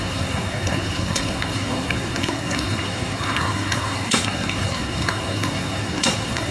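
Spring rolls deep-frying in a pan of hot oil with a steady sizzle. Metal tongs click sharply twice against the pan as the rolls are turned, about four and six seconds in.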